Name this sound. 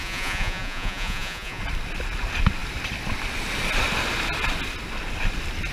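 ocean surf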